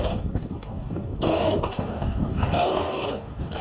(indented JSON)
{
  "title": "Gothenburg, ferry terminal creeking speech",
  "date": "2010-08-05 12:07:00",
  "description": "the ferry terminal ponton is waiting for the ship to come. As time in water is waves, and waves on matter are sound, this is the time to wait till the ferry arrives.",
  "latitude": "57.70",
  "longitude": "11.95",
  "timezone": "Europe/Copenhagen"
}